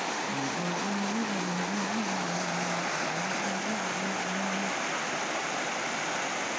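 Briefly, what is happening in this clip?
Shallow mountain river rushing over rocks in steady rapids.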